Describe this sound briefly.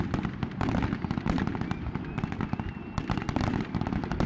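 Fireworks finale.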